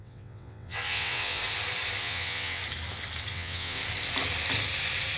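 Marinated chicken tikka pieces landing in hot oil in a nonstick pan: a loud sizzle starts suddenly about a second in and keeps going steadily as the pieces are stirred with a spoon.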